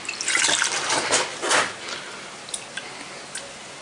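Distilled water poured from a plastic jug to rinse a filter housing, splashing in a few short spurts, the loudest just before two seconds in, then a few faint drips.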